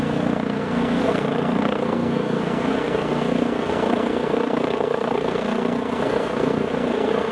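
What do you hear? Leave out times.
Eurocopter EC155 helicopter running at a steady, even level, its rotor and twin-turbine sound unchanging.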